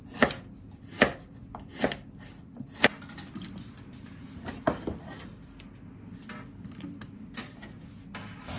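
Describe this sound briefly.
A kitchen knife cutting burdock root on a cutting board: about eight sharp, irregularly spaced chops.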